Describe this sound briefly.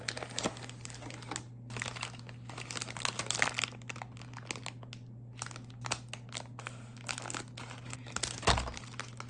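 Packaging of a Popin Cookin hamburger candy kit being opened and handled: cardboard box and paper and foil packets tearing and crinkling, with sharp clicks and taps.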